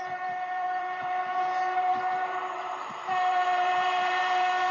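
Train horn held in long, steady blasts as a train approaches, breaking off briefly about three seconds in and coming back louder. Low knocks of the wheels on the rails sound underneath.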